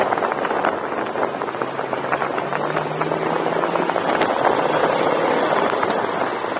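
Open-top convertible cruising at parade speed: wind rushing over the microphone with scattered small clicks, and a low steady engine hum that comes through faintly in the middle.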